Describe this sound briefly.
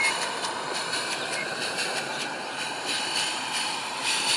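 A small 0-4-0 live-steam garden-railway locomotive running with a train: a steady hiss of steam.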